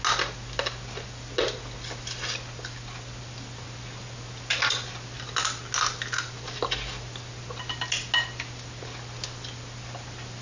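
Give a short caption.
Boiled crab legs being snapped and cracked apart by hand and eaten: a scattered series of sharp cracks and clicks, with quiet chewing between them.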